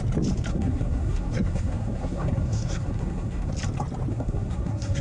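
Sailboat's auxiliary engine idling steadily out of gear, a low even rumble, while the boat settles on its anchor.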